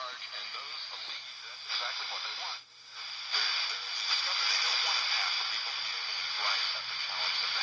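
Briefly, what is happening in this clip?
Shortwave radio receiving a weak talk broadcast on 12160 kHz: a faint man's voice buried under heavy static hiss and steady whistles, from a signal fading in and out.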